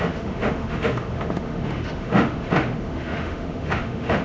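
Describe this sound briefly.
Plastic forks and spoons tapping and scraping against plastic cups and a bowl while a thick mixture is stirred: irregular clicks throughout.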